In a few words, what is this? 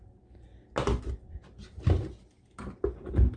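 food chopper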